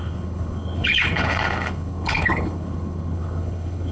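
Caged pet budgerigar chirping twice: one call about a second in with a short trailing chatter, and another a second later.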